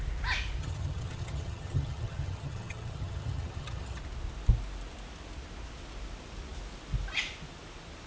Royal National Park, NSW, Australia - Two trees rubbing against each other on the coast
Recorded at the edge of the littoral rainforest, not far from Burning Palms beach.
Recorded with an AT BP4025 and two JrF contact microphones (c-series) into a Tascam DR-680.